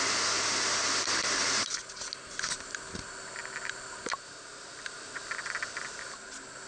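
A steady hiss for about two seconds, then a quieter background with a few scattered sharp clicks and taps.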